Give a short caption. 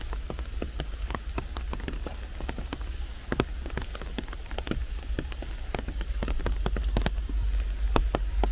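Rain dripping through a forest canopy, scattered drops pattering on leaves and ground over a low rumble.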